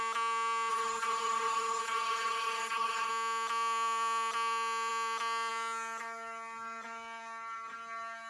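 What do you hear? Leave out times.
Wheelock fire alarm horn sounding a continuous buzzing tone with fine regular ticking, set off by a manual pull station on a Fire-Lite MS-9600 alarm panel.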